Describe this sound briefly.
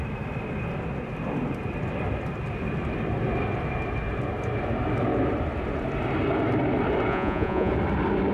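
Twin-engine jet airliner climbing out after takeoff.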